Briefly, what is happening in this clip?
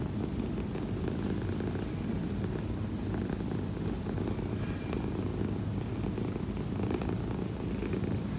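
Domestic cat purring steadily, a low, even rumble.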